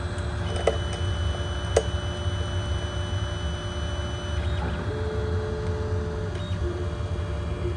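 LotMaxx SC-10 Shark dual-extruder 3D printer running through a filament colour switch mid-print: a steady fan hum, two sharp clicks about a half and one and a half seconds in, and thin steady whines that come and go.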